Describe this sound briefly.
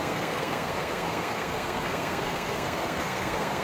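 Mountain stream rushing, a steady wash of flowing water.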